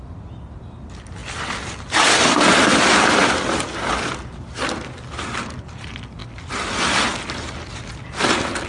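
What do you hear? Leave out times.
Ice cubes crunching and clattering as a husky shifts and rolls in a plastic pool full of loose ice. The noise comes in several spells of crackling.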